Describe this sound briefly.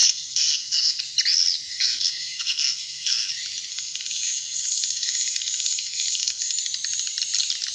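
Swiftlet twittering.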